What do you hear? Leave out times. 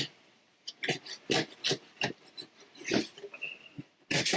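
Scissors snipping and scraping through packing tape on a cardboard box: a string of short, sharp clicks.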